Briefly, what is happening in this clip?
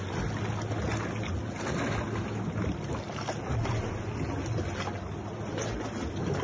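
Sea water splashing and lapping irregularly against a sea kayak's hull.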